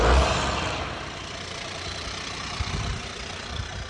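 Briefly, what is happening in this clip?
Honda Civic 1.0-litre turbocharged three-cylinder engine breathing through a K&N high-flow panel air filter.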